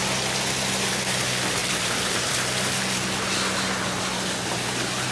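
Steady hiss of water splashing into a garden pond, with a low steady hum underneath.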